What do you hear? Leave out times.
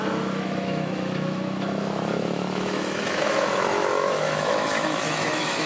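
Motorcycle and scooter engines passing one after another, overlapping, their pitch rising and falling as each rider goes by.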